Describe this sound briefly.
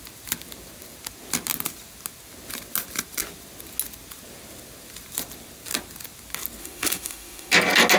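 Plastic piping bag of green glossy slime crinkling in the hands as it is squeezed, with the slime crackling and popping as it is pressed out.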